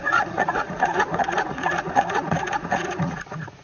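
Underwater sound heard through a camera housing: dense, irregular crackling clicks with jumbled water movement, easing off near the end.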